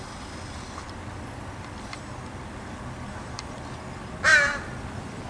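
A crow gives a single short caw about three-quarters of the way through, over faint steady background.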